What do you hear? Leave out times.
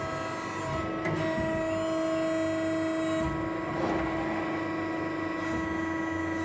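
Steady machine hum of several held tones from a running CNC press brake's servo-hydraulic system.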